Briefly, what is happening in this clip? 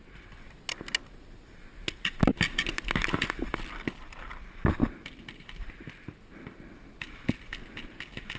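Scattered sharp pops of paintball markers firing and paintballs striking.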